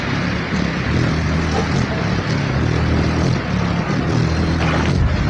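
Hummingbird's wings humming as it hovers close by, a low wavering buzz. A short thump a little past four and a half seconds in is the loudest moment.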